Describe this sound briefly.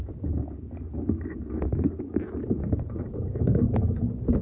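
Muffled, uneven low rumble of seawater moving against an underwater camera housing on the seafloor.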